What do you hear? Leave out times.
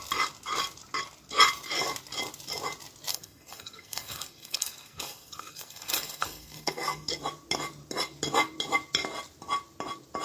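Metal spoon scraping and tapping against a pan in quick repeated strokes, scooping out melted caramel, with a light ring on some strokes.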